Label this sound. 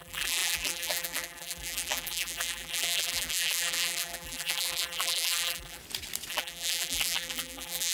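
wipe packets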